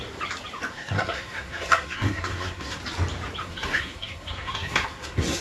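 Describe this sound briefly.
A flock of broiler chickens clucking and giving short falling calls.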